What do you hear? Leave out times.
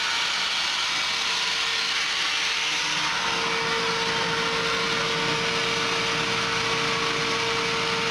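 Desktop CNC milling machine running a G-code program, its spindle and end mill cutting a groove along a wooden CO2 dragster blank with a steady whine.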